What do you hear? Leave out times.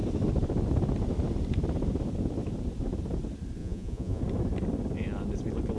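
Wind buffeting the microphone, a rough low rumble that runs on.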